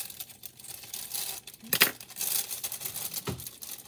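Clear plastic bag of cake mix crinkling as it is handled and pulled open, with two louder bumps about a second and a half apart.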